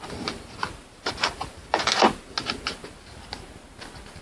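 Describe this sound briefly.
Small cardboard boxes handled and turned over in the hands: faint, irregular taps, scrapes and rustles of fingers on cardboard.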